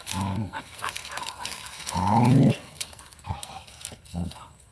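Dog growling three times in short, low growls while it grips a monitor lizard in its jaws, with rustling and small clicks from dry grass between the growls.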